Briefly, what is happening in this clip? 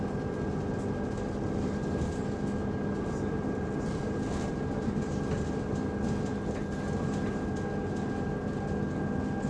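Bus interior while moving: a steady drone from the engine and cooling fan, with a constant high whine running over it, and light rattles from the bodywork.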